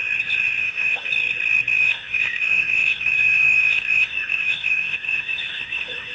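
Dense, high-pitched chirping chorus, steady with rapid pulsing and swelling louder in the middle.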